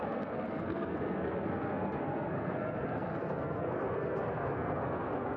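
Aircraft flying a display overhead: a loud, steady engine rush with no clear pitch.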